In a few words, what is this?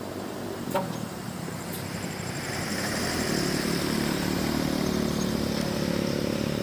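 bus engine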